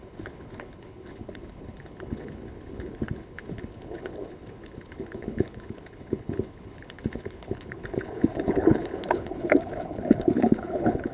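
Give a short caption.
Muffled underwater sound through an action camera's waterproof housing.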